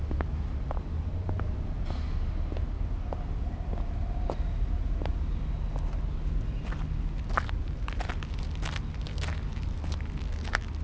Rolandufer, Berlin, Germany - walking
Sonopoetic paths Berlin